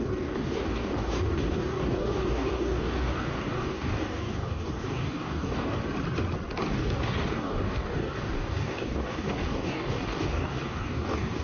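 A small scooter engine running steadily while it is ridden along a rough dirt track, with road noise from the ride.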